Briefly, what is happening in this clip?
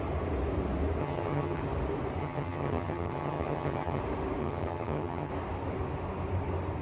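Hong Kong MTR M-train (Metro-Cammell EMU) running in a tunnel, heard from inside the car: a steady deep running rumble with high whines from the traction equipment.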